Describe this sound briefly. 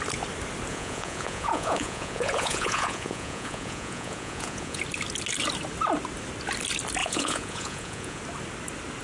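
Shallow stream water trickling, with irregular short splashes and wet sloshing as hands work in the mud and water at the bank.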